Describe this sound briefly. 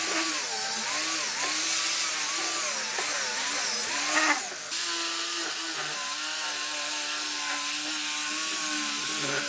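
Electric angle grinder with a sanding pad, sanding curved laminated wood: a motor whine that wavers up and down in pitch over the hiss of the abrasive on the wood.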